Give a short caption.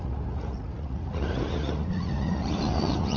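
Small electric motors of radio-controlled crawler trucks whining as they climb a dirt trail, over a steady low rumble.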